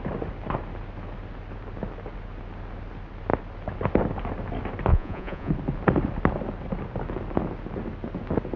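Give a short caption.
Horses' hooves galloping in an irregular clatter.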